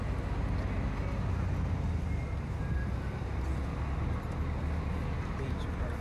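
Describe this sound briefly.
Steady low rumble of a moving open-top tour bus, its engine and road noise heard out in the open air, with indistinct voices faintly in the background.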